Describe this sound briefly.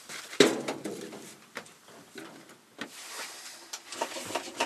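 Knocks and a thump from climbing into the truck cab.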